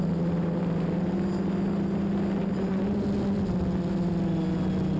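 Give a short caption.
Quadcopter's four Sunny Sky 2216 brushless motors and propellers buzzing loudly and steadily in flight, heard from a camera carried on the quadcopter.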